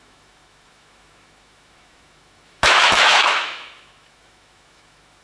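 Two .22 sport pistol shots about a third of a second apart, a little over two and a half seconds in, echoing loudly through the indoor range hall for nearly a second: each finalist firing her third shot.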